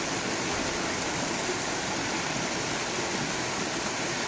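Steady rushing of water in a swimming pool, an even hiss without breaks.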